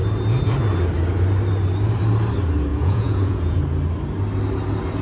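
Monster truck's supercharged V8 running loud, its pitch wavering up and down with the throttle.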